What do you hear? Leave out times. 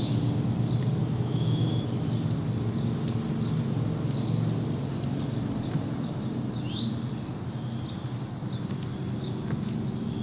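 Evening insect chorus: a steady high-pitched drone.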